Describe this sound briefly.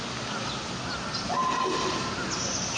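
Small birds chirping in short repeated calls.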